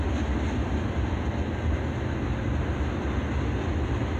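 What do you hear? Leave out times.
Double-stack container well cars of a freight train rolling past, a steady rumble of steel wheels on rail.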